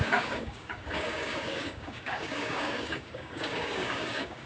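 Hand milking a cow into a steel bucket: streams of milk squirting into the pail with a hissing, rasping sound, in repeated spurts broken by short pauses about every second.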